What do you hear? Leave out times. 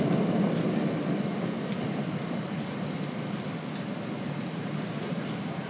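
Inside a Midosuji Line subway car.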